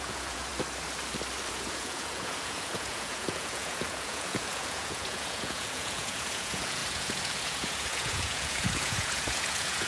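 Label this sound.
stream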